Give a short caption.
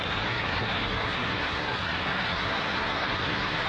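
Steady rumble of a Falcon 9 first stage's nine Merlin engines during ascent, heard as an even noise with no distinct tones. Stage 1 propulsion is nominal.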